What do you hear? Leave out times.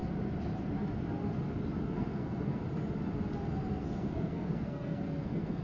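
A bus moving slowly in city traffic, heard from inside the passenger cabin: a steady low rumble of engine and road noise.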